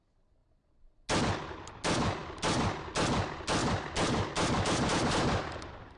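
Maestro Arms AR-12 series magazine-fed semi-automatic shotgun firing about ten shots in quick succession, roughly two a second, starting about a second in. The light 24-gram trap and skeet loads cycle the action through the whole ten-round magazine.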